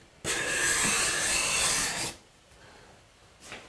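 Steel card scraper pushed along a wooden board in one stroke of about two seconds, a steady shearing hiss as its freshly burnished burr cuts fluffy shavings with little effort.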